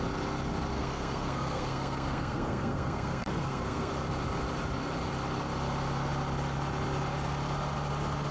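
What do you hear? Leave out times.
Motorcycle engine running as the bike is ridden at low speed, its pitch stepping up and down a few times with throttle and gear changes.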